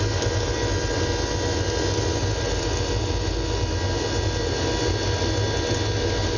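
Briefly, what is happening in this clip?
Boeing 737-800 cabin noise while taxiing: its CFM56-7B jet engines run at low, steady thrust. A steady low rumble carries several faint, unchanging whining tones above it.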